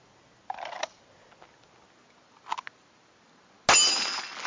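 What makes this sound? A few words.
handgun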